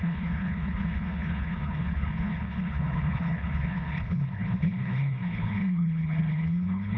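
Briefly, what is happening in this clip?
Suzuki GSX-R1000 sport bike's inline-four engine from onboard.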